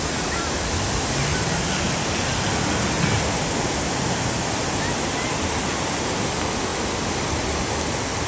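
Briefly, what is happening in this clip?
Surf washing onto a sandy beach: a steady rushing of small breaking waves.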